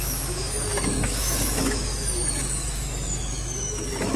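Blister packing machine running: a steady low hum with light clicks and knocks from its mechanism, a louder knock near the end, and a high whine that slides slowly down in pitch and starts over twice.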